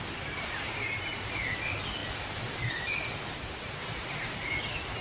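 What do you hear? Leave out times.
Small birds chirping in frequent short twittering phrases, over a faint steady background hiss.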